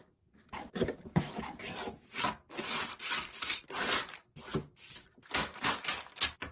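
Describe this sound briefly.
Rustling and crinkling of a clear plastic bag of Lego Technic pieces being handled and opened.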